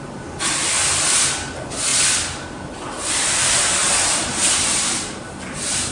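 Broom bristles swishing across a concrete floor in repeated sweeping strokes, each lasting about a second.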